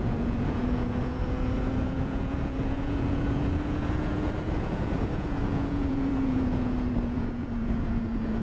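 2005 Yamaha YZF-R6's 600 cc inline-four engine running at a steady freeway cruise in third gear, its pitch rising slightly for about five seconds and then easing back down. Heavy wind rush on the microphone runs under it.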